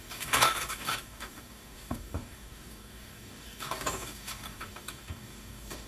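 Small metal parts of a rotary hammer's front housing clinking and clicking as they are handled and fitted by hand: a rattly cluster about half a second in, two sharp clicks, another cluster about three and a half seconds in, then a few light ticks.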